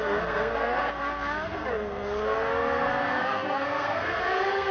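Sport bike engine revving hard during a stationary burnout, held at high revs with its pitch dipping and climbing as the throttle is worked. There is a sharp dip and climb about two seconds in, while the rear tyre spins and smokes.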